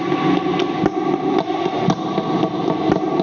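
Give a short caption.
Electric guitar played through effects pedals.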